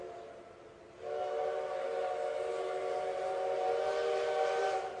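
Steam whistle of the C10-class steam locomotive C10 8, a chord of several steady tones, sounding two blasts: a short one, then a longer one of about four seconds.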